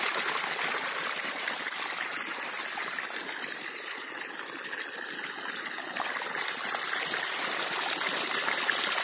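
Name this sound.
water gushing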